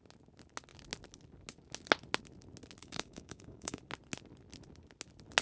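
Wood fire crackling: irregular sharp pops and snaps, several a second, a few louder than the rest.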